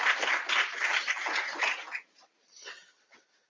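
Audience applauding: dense clapping that dies away about two seconds in, followed by a few last single claps.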